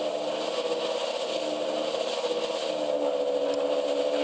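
Porsche Carrera GT's 5.7-litre V10 idling steadily at the exhaust, its pitch holding nearly level with only a slight dip and recovery about halfway through.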